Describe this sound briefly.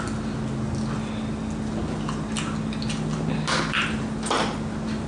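Fingers peeling the shells off grilled shrimp on a skewer: scattered small clicks and crackles.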